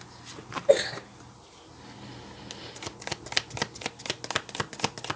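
A deck of oracle cards being shuffled by hand: a rapid run of short card flicks and snaps that starts about two and a half seconds in. A single short soft sound comes about half a second in.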